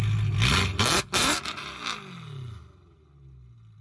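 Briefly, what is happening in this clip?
BMW E92 M3's S65 V8 through a straight-piped Armytrix valvetronic exhaust.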